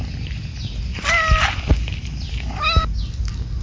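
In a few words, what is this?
cat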